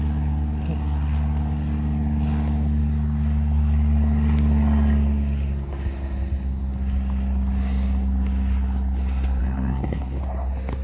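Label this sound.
engine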